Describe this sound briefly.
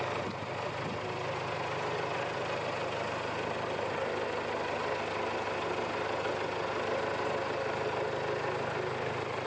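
1998 John Deere 6110 tractor's four-cylinder diesel engine idling steadily.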